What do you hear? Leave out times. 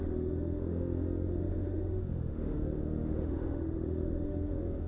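A 160 cc motorcycle engine running while riding.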